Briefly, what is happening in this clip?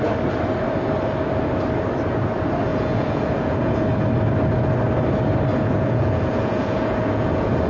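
Jet noise from an Airbus A330neo's Rolls-Royce Trent 7000 turbofans in flight.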